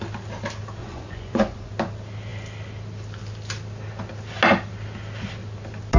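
A few soft knocks and taps as a raw spatchcocked poussin held with wooden skewers is handled and turned over on a wooden cutting board. The sharpest knock comes about four and a half seconds in. Just before the end, a loud gong stroke starts ringing.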